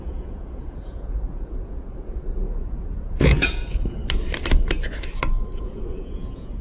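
Brocock BRK Ghost .177 PCP bullpup air rifle, fitted with a shroud, firing one shot about three seconds in. A quick run of small metallic clicks follows as the side lever is worked to chamber the next pellet from the magazine.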